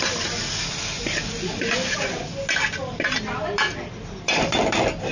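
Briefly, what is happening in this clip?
Steel ladle and flat spatula scraping hot sautéed vegetables out of a steel kadai into a steel bowl.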